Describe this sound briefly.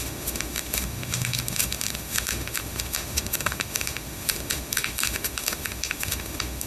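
Clear plastic piping bags crinkling as they are handled and snipped open with scissors.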